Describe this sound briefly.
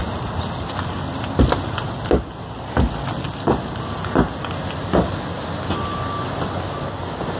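Footsteps on wooden porch steps.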